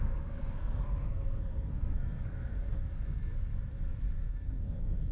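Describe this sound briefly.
Car running on the road, a steady low rumble of engine and tyres heard from inside the cabin, with a steady hum over it.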